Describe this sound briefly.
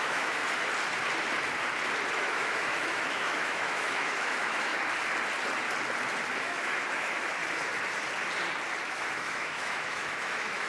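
Audience applauding. After a brief hush.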